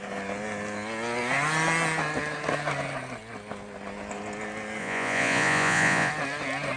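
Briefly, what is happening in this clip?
50cc two-stroke scooter engine revved hard in a stationary burnout, the rear wheel spinning on gravel.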